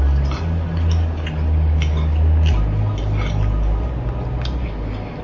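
A fork clicking and scraping against a plate while someone eats, in scattered light clinks, over a low rumble that shifts in pitch.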